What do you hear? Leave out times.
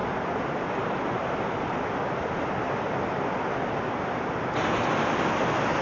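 Steady rush of a small waterfall pouring over rock into a pool.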